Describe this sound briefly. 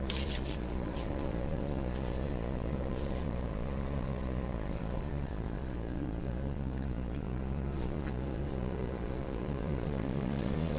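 Scania truck's diesel engine heard from inside the cab, running steadily as the loaded truck moves off.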